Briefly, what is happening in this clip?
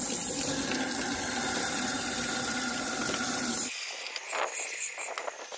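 Garden-hose water back-flushing through a diesel particulate filter and splashing out of its inlet pipe into a plastic tub of water.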